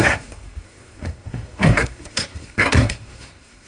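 Rexel ClassicCut guillotine trimmer's blade arm chopping down through stamp rubber onto the base: two sharp clunks about a second apart, with lighter knocks between them.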